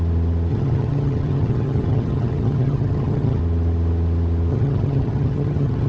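Cessna 172SP's four-cylinder Lycoming engine and propeller at climb power just after liftoff: a loud, steady drone with an unchanging pitch.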